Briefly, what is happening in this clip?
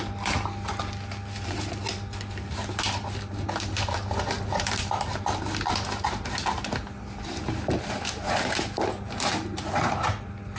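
Flour being put into a mixing bowl for tempura batter.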